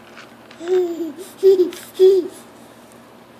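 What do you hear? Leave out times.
Toddler making short, high-pitched vocal sounds.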